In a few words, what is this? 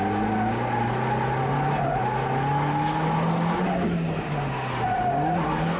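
drifting car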